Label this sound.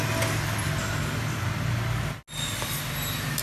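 background rumble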